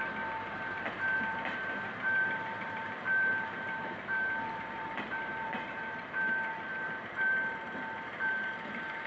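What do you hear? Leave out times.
Level crossing warning alarm beeping steadily in a two-tone pulse while a passenger train passes over the crossing.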